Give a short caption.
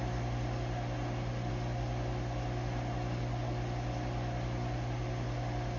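Steady low electric hum of a reef aquarium's running pump, with a few fainter steady tones above it over a light hiss.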